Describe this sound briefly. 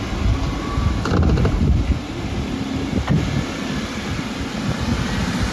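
Lifted Jeep Wrangler crawling slowly through deep dirt ruts, its engine running low.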